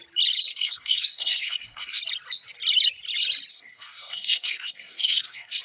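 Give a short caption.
Budgerigars chattering and warbling without a break: a dense run of short, high chirps and squeaky notes.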